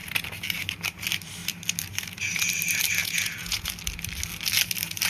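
Foil Yu-Gi-Oh booster pack wrapper crinkling and being torn open: a dense run of crackles, with a longer tearing stretch about two seconds in.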